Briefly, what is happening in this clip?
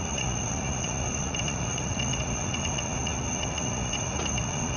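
Steady chorus of night insects, such as crickets, giving a continuous high-pitched trill.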